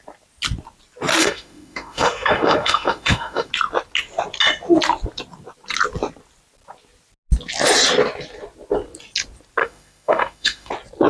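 Close-miked mukbang eating: a person chewing mouthfuls of rice and vegetable curry eaten by hand, with many short irregular clicks and crackles, and a short hiss about seven and a half seconds in.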